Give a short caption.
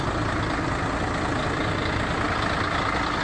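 Mercedes-Benz Actros 1848 tractor unit's V6 diesel engine idling steadily.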